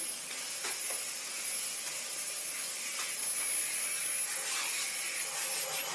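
Upright vacuum cleaner running steadily with a thin high whine as its hose wand is pushed over a mattress, with a few light knocks along the way.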